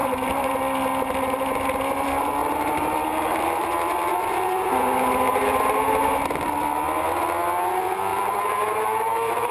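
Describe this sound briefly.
Kawasaki ZX-6RR track bike's inline-four engine heard from on board at speed.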